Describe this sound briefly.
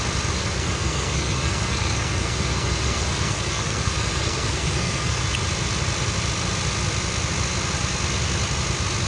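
Heavy diesel engine running steadily: a Kalmar reach stacker handling a flat-rack container loaded with a truck.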